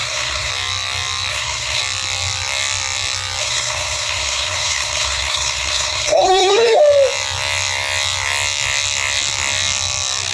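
Children's electric toothbrush buzzing steadily, cutting out briefly near the end. About six seconds in, a baby gives one short vocal squeal that rises and falls in pitch, the loudest sound.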